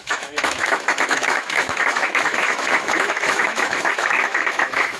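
A small crowd applauding: many hands clapping fast and unevenly, starting just under half a second in and going on steadily.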